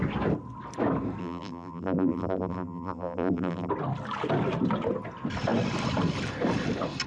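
Small waves slapping irregularly against the aluminium hull of a drifting small boat. Near the end a spinning reel is wound in.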